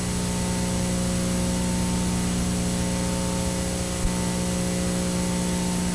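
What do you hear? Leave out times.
Steady electrical hum made of several fixed tones over an even hiss.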